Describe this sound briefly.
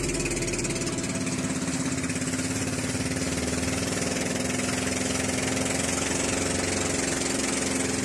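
Small motor boat (bangka) engine running steadily under way, with water rushing and spraying along the hull.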